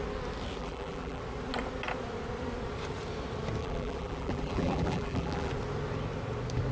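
A cluster of honey bees from a newly hived swarm buzzing steadily at the hive entrance, with single bees flying close past now and then. Two short sharp high sounds come about one and a half seconds in.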